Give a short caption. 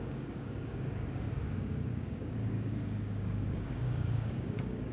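Street traffic of motor scooters passing close by: a continuous low engine rumble that swells and fades as bikes go past.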